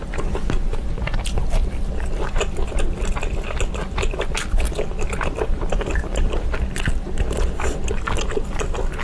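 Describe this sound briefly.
Close-miked eating sounds: biting and chewing of kimchi and a grilled tteok-galbi meat patty, with many small clicks and taps of chopsticks and a spoon against the dishes.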